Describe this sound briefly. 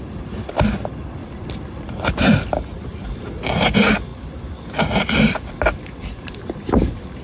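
Cooking utensils scraping and knocking at intervals.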